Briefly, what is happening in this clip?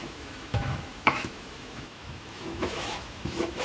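Kitchen knife cutting through an orange on a plastic cutting board.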